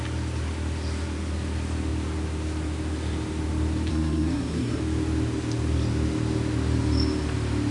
Bissingen an der Teck - Street setting, church bell.
Bissingen was visited by R. M. Schafer and his team in 1975, in the course of 'Five Village Soundscapes', a research tour through Europe. So I was very curious to find out what it sounds like, now.
[Hi-MD-recorder Sony MZ-NH900, Beyerdynamic MCE 82]
Bissingen, Germany